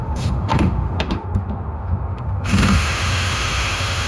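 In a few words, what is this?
drill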